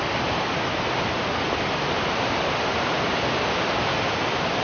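A steady, even rush of outdoor background noise with no distinct events.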